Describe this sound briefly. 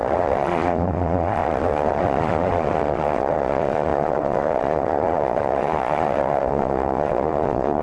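Wind rushing over the camera microphone on a moving Suzuki motorcycle at around 35 to 50 km/h.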